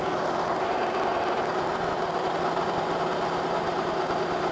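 Metal lathe running, its spindle turning a steel shaft held in a four-jaw chuck, with a steady mechanical hum of motor and gearing.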